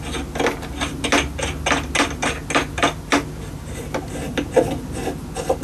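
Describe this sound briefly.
Hands working small wooden cleats into hot glue on the inside of a cello top and setting small metal wire clamps on them.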